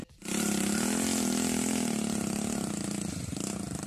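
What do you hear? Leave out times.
Dirt-bike engines running loudly, the pitch wavering as the throttle is worked.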